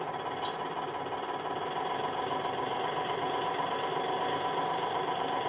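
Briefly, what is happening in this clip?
Hydraulic press pump running with a steady hum, growing gradually louder as it builds pressure on a mechanical bottle jack, the load climbing to about 14 tonnes. A few faint ticks sound over it.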